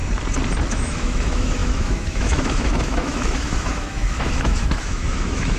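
Mountain bike riding down a dirt trail: a steady rumble of wind on the microphone mixed with the rattle and chatter of tyres and frame over rough ground.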